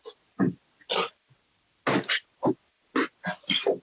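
Cardboard box being handled and closed: a quick series of short scrapes and rustles of cardboard flaps, about nine in four seconds.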